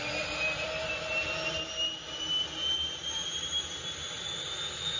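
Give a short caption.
Turbomeca Turmo III C6 turboshaft engine starting.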